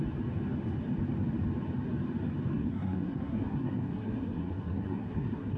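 Boeing 737 cabin noise while taxiing onto the runway: a steady low rumble of the running jet engines and the rolling airliner, with a faint steady hum under it.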